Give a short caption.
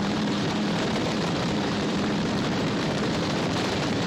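Gyrocopter engine and propeller droning steadily and loud in flight, over a dense rushing of air noise.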